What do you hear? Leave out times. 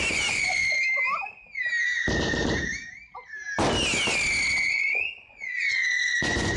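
Whistling fireworks going off one after another: a sharp bang.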